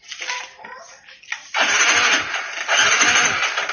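Suzuki Smash 115 motorcycle's electric starter cranking the engine, starting suddenly about two seconds in and dipping briefly before carrying on, powered by a freshly fitted home-built LiFePO4 battery.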